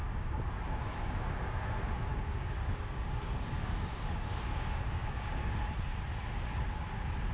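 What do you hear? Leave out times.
Wind rushing over the microphone of a camera on a road bike moving at speed, a loud steady low rumble.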